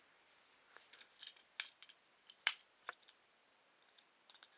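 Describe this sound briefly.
Small clicks and scrapes of a screwdriver and a plastic battery cover as batteries are fitted into a TrackMaster toy engine, with a few sharper clicks scattered through.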